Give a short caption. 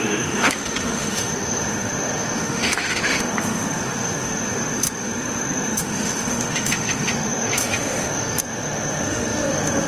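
A steady high insect trill over a constant background hiss.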